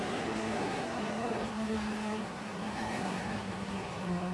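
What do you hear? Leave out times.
Onboard sound of a Fun Cup race car's engine.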